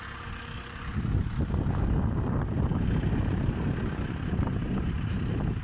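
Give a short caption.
Mahindra 595 Turbo tractor's four-cylinder turbo diesel engine running under load as its front dozer blade pushes soil, with a heavy low rumble.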